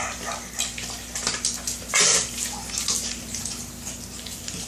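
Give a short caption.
A dog working a Kong Wobbler food-dispensing toy on a hard floor, nosing and pushing it so the toy clatters and the kibble inside rattles, with sniffing and small clicks.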